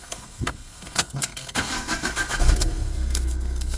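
A few sharp clicks, then a car's starter cranking with a whine until the engine catches about two and a half seconds in with a brief loud burst and settles into a steady idle.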